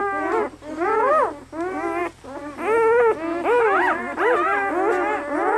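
Newborn German Shepherd puppies, two days old, squealing and whining: several puppies' rising-and-falling cries overlapping almost without a break.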